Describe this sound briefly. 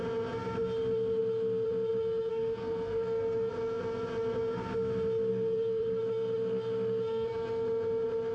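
The router spindle of a Shapeoko XL CNC, running a 90-degree solid carbide V-bit through 6061 aluminum plate, gives a steady whine with cutting noise under it as the machine engraves a crosshatch. The bit is cutting dry, with no oil or other lubricant.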